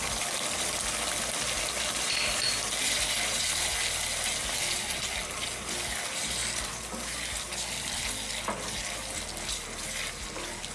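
Prawns and squid being stirred through simmering tom yam sauce in a wok with a silicone spatula: a steady wet frying hiss with a few light knocks, the clearest about two and a half seconds in and near nine seconds.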